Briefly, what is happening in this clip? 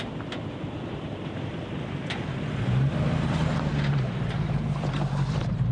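A vehicle's engine running while driving, its revs rising and falling again and again.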